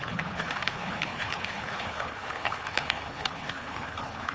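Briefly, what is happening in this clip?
OO gauge model train coaches rolling over the track.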